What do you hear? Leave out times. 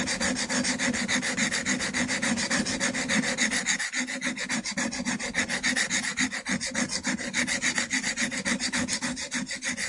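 Steel bull nose chisel (aisuki) being stroked back and forth on a medium sharpening stone.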